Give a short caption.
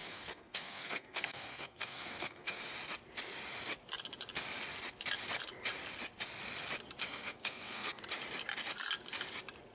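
DuraCoat aerosol gun-coating spray can hissing in many short bursts, broken by brief gaps, as the coating is laid on in strokes for a first coat.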